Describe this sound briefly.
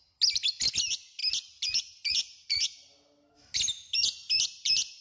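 Lovebird giving its long 'ngekek' chatter.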